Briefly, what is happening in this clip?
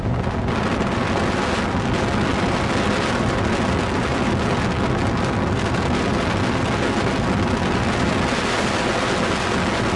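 Steady road noise from a vehicle travelling at speed, with wind buffeting the microphone.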